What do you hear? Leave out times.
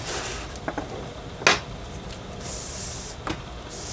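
Paracord being pulled and slid through a tightly woven bracelet, soft swishing rubs of cord on cord.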